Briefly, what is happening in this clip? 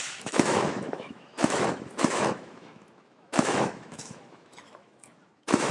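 Shots from the Chronos 268-shot fireworks cake: about six sharp bangs at uneven intervals, each trailing off briefly.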